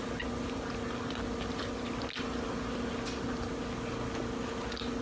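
A person chewing a mouthful of soft homemade banana bread: faint wet mouth clicks and smacks, a couple of them louder about two seconds in and near the end, over a steady faint hum.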